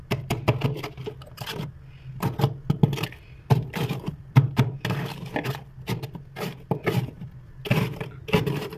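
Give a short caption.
Freezer frost crunching in a dense, irregular run of crisp crackles and clicks.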